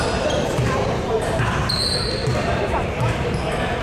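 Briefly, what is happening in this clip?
A basketball bouncing again and again on a hardwood gym floor.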